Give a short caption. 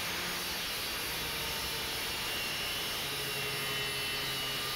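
Bench-mounted 900-watt angle grinder running at speed while a steel blade is ground against its wheel: a loud continuous grinding hiss over the motor's whine, the whine wavering slightly as the pressure on the steel changes.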